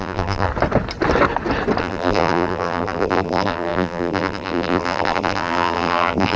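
Footsteps and handling noise on a wooden plank footbridge: a run of irregular knocks, scrapes and crackles, with a couple of sharper knocks near the end.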